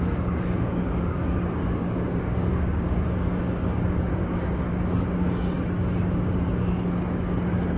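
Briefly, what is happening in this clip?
Steady ambience of a large crowd of worshippers: an even wash of noise over a constant low hum, with faint high chirps here and there.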